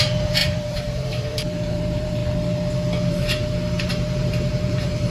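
Light metallic clicks of small screws and metal frame parts being handled and fitted by hand, several in the first second and a half and a couple more later, over a steady low hum.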